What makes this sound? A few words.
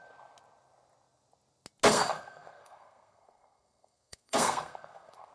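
pistol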